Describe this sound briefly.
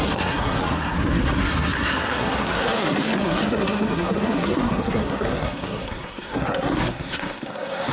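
Mountain bike ridden along a dirt trail: knobby tyres on dirt and leaves, the bike rattling and clicking over bumps, with wind buffeting the camera microphone.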